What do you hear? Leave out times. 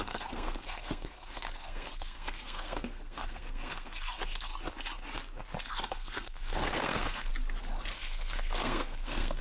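Soft freezer frost crunching and crackling as it is bitten and chewed close to a clip-on microphone, with the crinkle of the frost clump squeezed in plastic-gloved hands. A steady low hum runs underneath.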